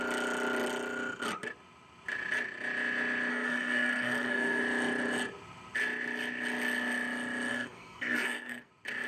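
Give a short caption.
Wood lathe turning a small acrylic knob blank at about 2400 rpm, a hand-held tool cutting it with a loud, steady high-pitched squeal of tool chatter. The squeal comes in five spells with short breaks between them as the tool comes off the work, a little higher in pitch after the first break. The chatter comes from the work being mounted on a small spindle that is not hardened.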